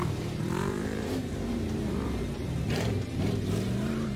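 Stripped-down Jeep Grand Cherokee racing on a dirt track, its engine revving hard with the pitch rising and falling as the throttle goes on and off, with a few sharp cracks among it.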